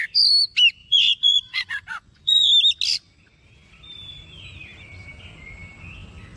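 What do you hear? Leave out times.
Oriental magpie-robin singing: loud, clear whistled phrases with quick rising and falling notes in several bursts, with quieter scratchy warbling between them, as the bird runs through its repertoire of learned phrases.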